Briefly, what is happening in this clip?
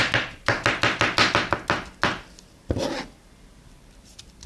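Large kitchen knife chopping soft roasted, peeled eggplant on a wooden cutting board, in quick runs of rapid knocks with short pauses between them, mincing the flesh to a mash.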